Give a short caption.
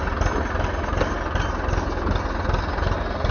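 Ursus C-360 tractor's four-cylinder diesel engine running steadily at low speed.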